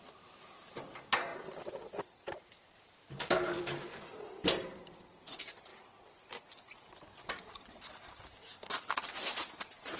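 Footsteps crunching through snow, a quick run of crackling steps near the end. Before them come a sharp knock and a few clattering handling sounds.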